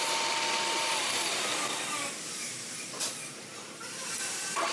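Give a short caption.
Metal lathe running with a starter motor armature shaft turning in its chuck, a steady whine over the machine noise.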